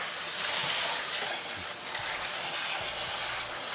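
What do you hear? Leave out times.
Kitchen tap running, water splashing into a cooking pot as it fills.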